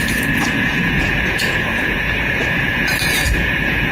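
A metal spoon clinking lightly against a ceramic plate, a few separate clicks while taking food, over a faint steady high-pitched hum.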